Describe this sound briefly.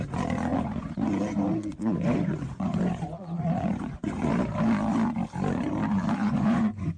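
A lion and a tiger fighting.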